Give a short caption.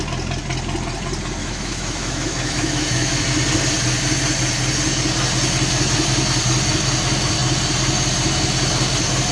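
Leyland P76 V8 engine in a VW Beetle rally car, idling steadily.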